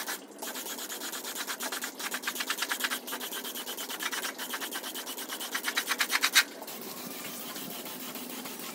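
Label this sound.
spray gun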